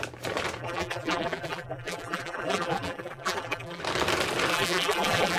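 Thin clear plastic bag crinkling and rustling as a folded comforter is pulled out of it, with a louder, denser rustle for about two seconds near the end.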